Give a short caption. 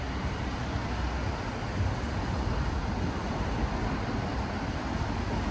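Road traffic on a city street.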